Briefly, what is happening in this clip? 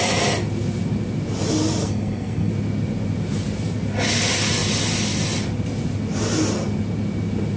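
A woman breathing hard in time with a stretching exercise.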